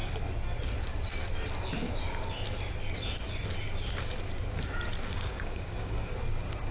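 A stainless steel bowl is set down with a sharp clink just after the start. Then fingers mix rice with lentil soup on a plate, making soft squelching and small scattered clicks over a steady low hum.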